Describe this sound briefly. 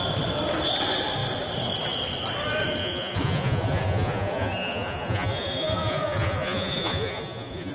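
Indoor volleyball play on a hardwood gym court: many short, high-pitched squeaks of sneakers on the floor, sharp slaps of the ball being hit and bouncing, and players' voices calling out.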